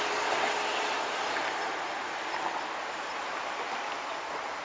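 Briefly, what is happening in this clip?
Mercedes-Benz OH 1626 coach passing close by.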